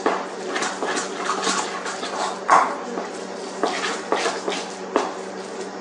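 A spoon stirring and scraping a stiff beer-and-flour dough in a stainless-steel mixing bowl: irregular scrapes and knocks, with one sharp clink against the bowl a little under three seconds in.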